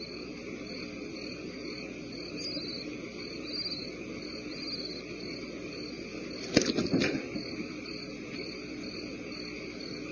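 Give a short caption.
Barn owl nestlings' hissing begging calls.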